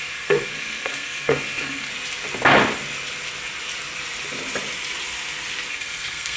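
Diced carrot and mushrooms frying in a wok with a steady sizzle. Two short knocks come early, then a much louder knock about two seconds in, and a faint one later.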